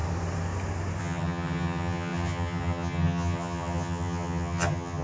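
Lamborghini Aventador SVJ's V12 engine idling steadily as the car parks, with one sharp click near the end.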